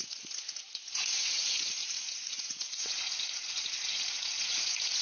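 Whole boiled, peeled small potatoes sizzling in hot oil in a frying pan as they go in; a steady, loud sizzle that swells about a second in.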